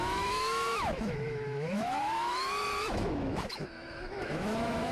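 Armattan Rooster 5-inch FPV quadcopter's brushless motors and propellers whining in flight. The pitch climbs and falls with the throttle, drops sharply about a second in and again around three seconds in, and turns briefly low and choppy just before four seconds.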